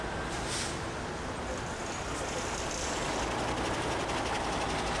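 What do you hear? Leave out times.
Vintage diesel trucks driving past one after another, their engines running loud with the note rising and falling as they pull through, and short hisses of air brakes now and then.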